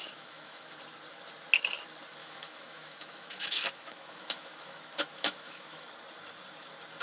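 Handling noises from a plastic bottle and a wooden stick. A few light clicks and knocks are scattered through, and a brief crinkling rustle about halfway through is the loudest sound.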